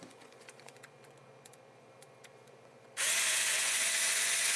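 Light clicks of a small screw and sealing washer being handled. About three seconds in, a handheld electric screwdriver starts and runs steadily with an even motor whine, turning the screw to seat its gasketed sealing washer.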